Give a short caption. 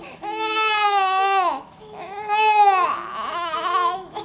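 Young infant crying.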